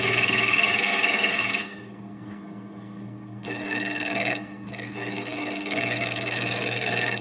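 A gouge cutting cedar of Lebanon on a running wood lathe: a steady hissing, buzzing cut as shavings come off. It stops three times as the tool comes off the wood, for nearly two seconds from about one and a half seconds in, then twice briefly, leaving only the lathe's faint hum.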